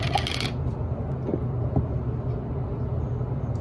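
A plastic yogurt tub's lid being pulled off, a quick run of crackly clicks under a second long, then a few faint spoon taps and scrapes in the tub over a steady low hum.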